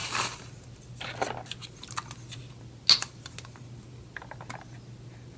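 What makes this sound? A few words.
handling noise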